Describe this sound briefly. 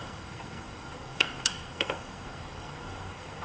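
Scattered light clicks and taps of a wrench and metal parts being handled at a small engine's carburetor, about seven in all, over a faint low hum.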